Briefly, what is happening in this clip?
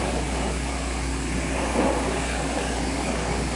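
Pressure washer running: a steady motor-and-pump hum under the hiss of the water jet hitting a truck's wheels and underside. The spray is louder and rougher in two middle stretches.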